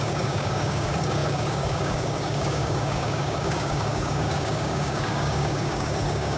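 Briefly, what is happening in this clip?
Loud, steady low machine hum over a constant hiss, even throughout with no distinct knocks or strikes.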